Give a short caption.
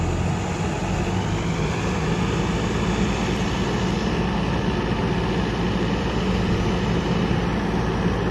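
Heavy farm-machine engines of tractors and a sugarcane harvester running steadily.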